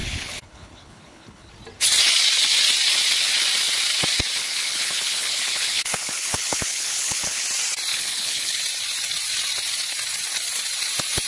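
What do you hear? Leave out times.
Skewered octopus tentacles sizzling on a hot steel griddle plate.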